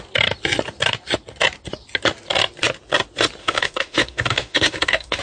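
Hand slate cutter trimming the edge off a roof slate in quick repeated cuts, about three sharp snips a second.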